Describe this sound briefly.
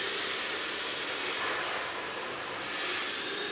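Handheld hair dryer running steadily at full blast, aimed close against a stretched sheet of flex paper, a hiss of rushing air with a thin whine from its fan.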